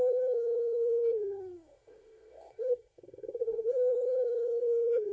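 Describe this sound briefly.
A Barbary (ringneck) dove of the Indonesian puter pelung type cooing over and over.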